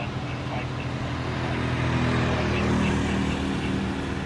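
A vehicle's engine passing close by, a low steady hum that swells to its loudest about three seconds in and then eases off.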